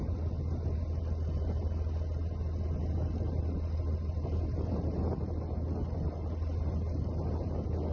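Strong wind from a dust devil buffeting the microphone: a loud, steady low rumble with rushing noise over it.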